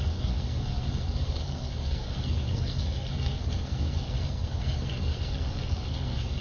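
Butter and olive oil sizzling in a hot pot, with a fine, continuous crackle of small pops over a steady low hum. The fat is being brought up to searing heat, ready for the chicken.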